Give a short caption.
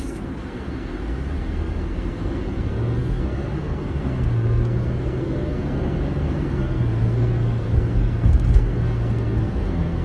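Car interior noise: a steady low engine hum while the car sits in stopped traffic.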